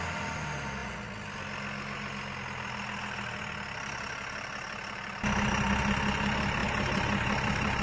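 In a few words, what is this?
truck engine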